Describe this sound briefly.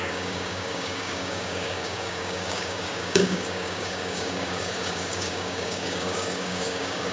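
A spoon stirring thick flour-and-yogurt jalebi batter in a stainless steel bowl, with a few sharp clinks of the spoon against the bowl, over a steady low hum.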